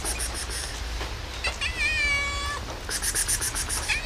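Domestic cat meowing twice, begging for food: one long meow about two seconds in that drops in pitch at its end, then a shorter falling meow near the end. A high, even chirping of about seven pulses a second runs behind it at the start and again just before the second meow.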